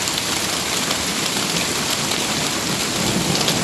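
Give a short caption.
Torrential rain pouring steadily, heard from under a pergola, with thunder rumbling low beneath it several times without a sharp crack; the rain largely covers the thunder.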